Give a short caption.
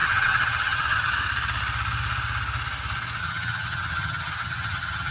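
Homemade magnet crankshaft machine with a heavy flywheel and swinging magnet arms running steadily, driven by a small 12 V electric motor: a steady whine over a low hum.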